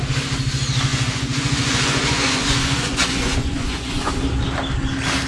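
A motor running steadily at an even speed, a low pulsing hum with a faint hiss above it.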